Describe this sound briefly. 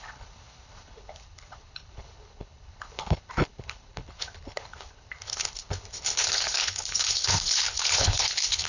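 Cellophane wrap on a cardboard perfume box being torn and peeled off.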